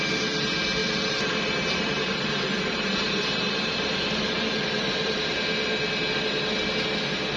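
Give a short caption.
PVC conduit pipe extrusion line running, its chain-belt haul-off pulling the pipe.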